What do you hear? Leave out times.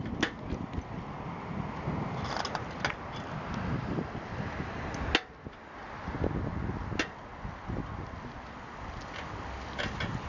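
Wind buffeting the microphone on a moving bicycle.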